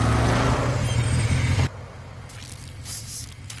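Jeep engine running steadily, cutting off abruptly about halfway through, leaving quiet outdoor ambience; a short exclamation of "Ha" comes right at the end.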